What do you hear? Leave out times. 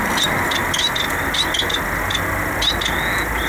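Caged society finches (Bengalese finches) giving short, quick chirping calls, many in irregular succession, some clustered in quick runs.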